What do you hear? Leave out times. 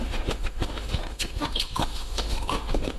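Close-miked chewing and wet mouth smacks of someone eating large cooked river snails, a dense run of small clicks and squelches that goes on without a break.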